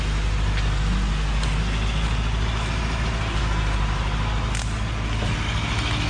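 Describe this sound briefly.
Diesel engine of a small log truck, loaded with acacia wood, running steadily on a steep hillside, a continuous low drone with a few brief small rises in pitch.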